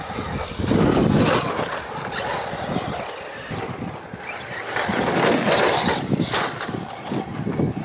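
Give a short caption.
Small nitro engines of radio-controlled cars screaming at high revs, the pitch rising and falling as they accelerate and back off.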